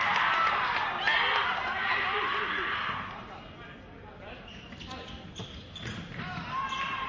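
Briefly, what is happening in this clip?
Sabre fencing in a large hall: fencers' shoes stamping and thudding on the piste amid voices.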